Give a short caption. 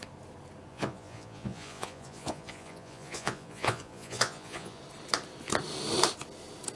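Playing cards being handled on a tabletop: scattered light clicks and taps as cards are slid, turned and set down.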